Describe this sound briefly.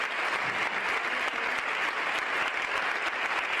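Audience applauding without a break, a long, steady ovation.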